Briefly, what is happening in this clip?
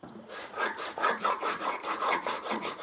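Hand tool cutting a chamfer along the edge of a hardwood block held in a vise: a few separate scraping strokes.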